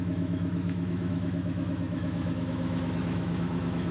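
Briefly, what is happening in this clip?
1970 Dodge D100's 318 cubic-inch V8 idling steadily.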